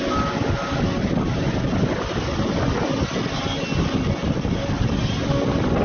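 Volvo crawler excavator's diesel engine running under load as the machine moves and digs, with a backup alarm beeping a few times near the start.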